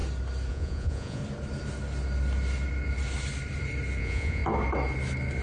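A drinking glass clinking lightly against a stainless-steel kitchen sink as it is emptied, a few short clicks over a steady low hum.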